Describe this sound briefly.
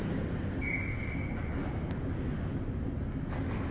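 Steady low rumble of ice-rink background noise during a hockey game.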